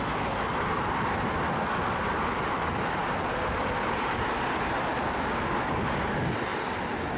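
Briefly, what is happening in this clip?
A siren heard faintly under steady road traffic noise.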